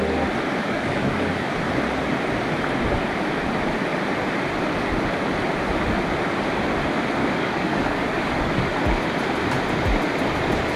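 Steady rush of flowing Frio River water.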